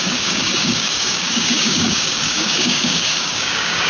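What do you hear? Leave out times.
Water spraying from a garden-hose nozzle onto a truck's front tire to wash off dirt, a steady hiss.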